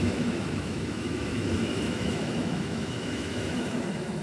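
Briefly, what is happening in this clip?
Koleje Mazowieckie EN57AKM electric multiple unit pulling out and accelerating past.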